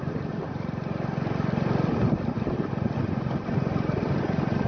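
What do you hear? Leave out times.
Motorcycle engine running steadily while riding along, heard from the rider's seat.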